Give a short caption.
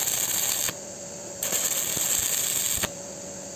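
Stick (arc) welding on thin-wall steel square tube.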